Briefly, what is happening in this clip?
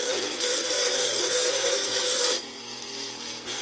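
A Taig lathe parting off a large steel bar with a spring parting-off tool: a continuous rattling, grinding cutting noise.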